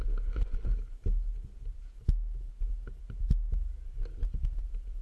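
2009 Yamaha WR250X's 250 cc single-cylinder engine idling with a steady low throb, with scattered knocks and clicks over it.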